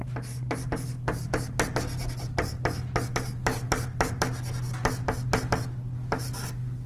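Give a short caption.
Writing on a lecture-room board: runs of quick taps and scratches with short pauses, over a steady low hum.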